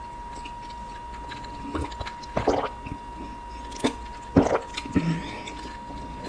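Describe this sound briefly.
A person drinking iced soda from a glass: faint, scattered swallowing gulps and small mouth sounds, over a faint steady high tone.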